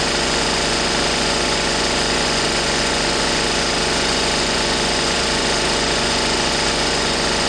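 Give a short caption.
Lister Petter AD1 single-cylinder air-cooled diesel generator set running steadily at its governed 3000 rpm.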